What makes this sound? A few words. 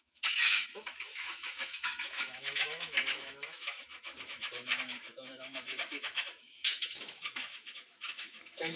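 rubbing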